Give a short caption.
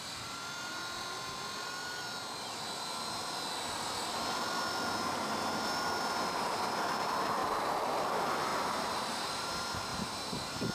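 GAUI Hurricane 200 electric RC helicopter in flight: a steady motor and rotor whine that bends gently up and down in pitch as it manoeuvres.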